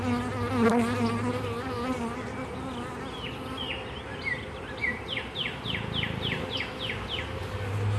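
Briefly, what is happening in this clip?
Honeybees buzzing steadily around an open hive, from a colony that is very defensive.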